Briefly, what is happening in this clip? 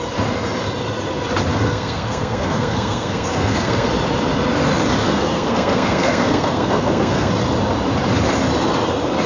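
Double-stack intermodal freight train passing close at speed: the steady rumble and rattle of the cars, with the wheels clicking irregularly over the rail joints.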